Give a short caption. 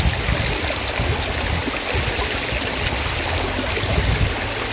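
A shallow rocky stream running steadily over stones.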